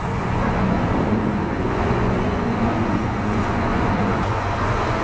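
Large coach's diesel engine idling steadily, a low even hum, fading in right at the start.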